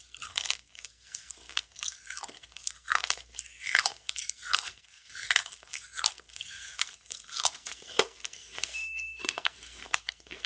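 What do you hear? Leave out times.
Nerds Rope candy being bitten and chewed: a dense, irregular run of crisp crunches and crackles as the tiny hard Nerds candies coating the rope break between the teeth over its chewy gummy core.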